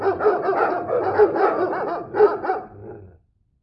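Recorded dog barking, rapid high yaps at about four or five a second, played by the phone as the alert sound of a Ring motion notification; it stops abruptly a little over three seconds in.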